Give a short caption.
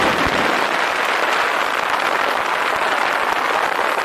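Steady rushing noise of a fast downhill bicycle ride: tyres running over a rough, gravelly track with wind on the microphone.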